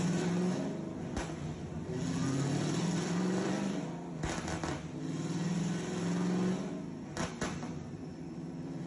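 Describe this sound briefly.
Dodge Challenger Hellcat's supercharged 6.2-litre Hemi V8, fitted with a 4.5-litre Whipple supercharger, running hard on a chassis dyno. Its pitch climbs and drops several times, broken by several sharp cracks.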